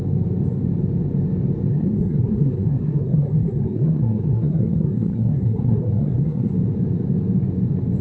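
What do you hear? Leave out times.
Steady low rumble of a car driving, heard from inside the cabin: engine and tyre noise on the road, with a few faint clicks.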